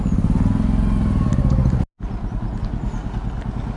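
A small motorbike engine running close by, its pitch rising and falling gently. The sound cuts out briefly about halfway through, then the engine continues more quietly.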